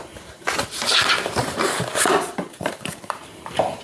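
A tarot card deck and its cardboard box being handled on a tabletop: a brief rustle about a second in, a sharp tap a little after two seconds, and a few small clicks.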